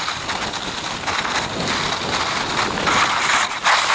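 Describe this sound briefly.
Skis sliding and carving on hard-packed piste snow.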